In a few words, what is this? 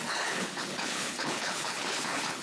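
tapping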